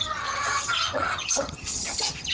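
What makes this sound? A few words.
chicken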